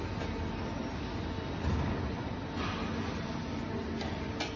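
Automatic metal-sawing line with loading conveyors running: a steady mechanical hum with a low thump about two seconds in and a sharp click near the end.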